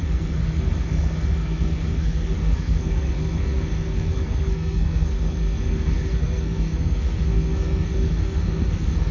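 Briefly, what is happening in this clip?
Airliner cabin noise while taxiing: a steady low rumble with an even engine hum.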